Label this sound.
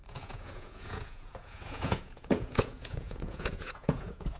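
cardboard box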